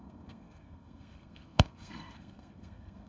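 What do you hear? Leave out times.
Strikes landing on a pair of handheld Everlast kick pads.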